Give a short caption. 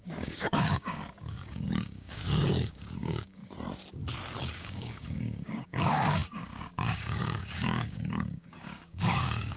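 Jaguar calling: a series of short, separate calls.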